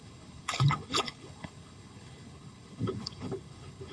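Handling noise aboard a small outrigger fishing boat: a sharp wet knock a little under a second in, followed by a smaller one, then a few faint clicks near the end, over faint water lapping at the hull.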